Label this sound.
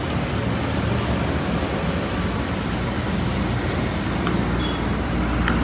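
griddle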